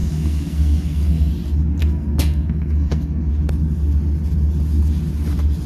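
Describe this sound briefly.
A steady low hum.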